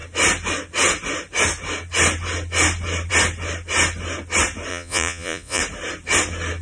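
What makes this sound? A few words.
breathing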